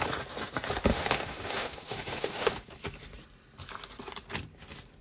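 Crinkling and rustling of a padded paper mailer and thin plastic zip-top bags being handled, made of many small irregular crackles and clicks, with a brief lull about three and a half seconds in.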